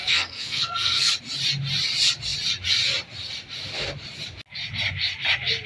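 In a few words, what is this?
sandpaper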